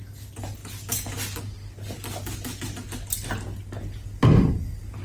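A hand-held spray bottle misting hair in a few short, faint hisses. A single loud thump comes about four seconds in.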